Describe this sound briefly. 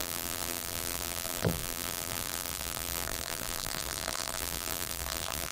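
Foil wrapper of a trading-card pack crinkling and tearing as it is opened by hand, faintly, in short crackling spells.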